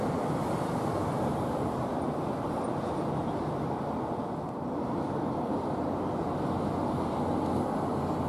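Steady low rumbling outdoor background noise, like distant traffic, with no gull calls.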